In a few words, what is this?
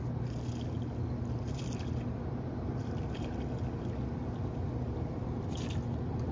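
fishing reel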